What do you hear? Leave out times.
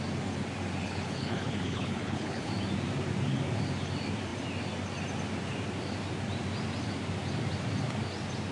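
Steady outdoor background noise with a low hum, with faint high chirps repeating through it.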